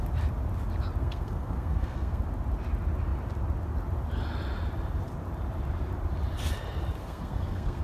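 Outdoor ambience with a steady low rumble, and two short harsh bird calls, one a little past halfway and one near the end.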